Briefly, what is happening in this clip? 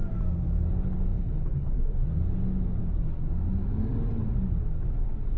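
Front-lift garbage truck's diesel engine running, heard from inside the cab.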